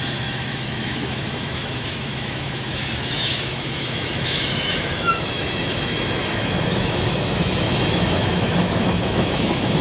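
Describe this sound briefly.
A freight train's tank cars and covered hoppers roll past close by with a steady wheel rumble, sharp clacks over the rail joints and a faint high wheel squeal at times.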